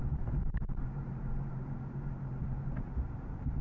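Steady low hum with a deeper rumble under it; the rumble is loudest in the first second.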